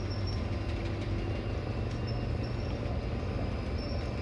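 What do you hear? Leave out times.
A train moving along the track: a steady low hum under rolling noise.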